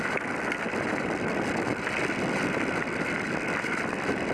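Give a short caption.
Bicycle riding over a gravel path: a steady rolling noise of tyres on gravel, dotted with many small crunches and rattles, with wind buffeting the microphone.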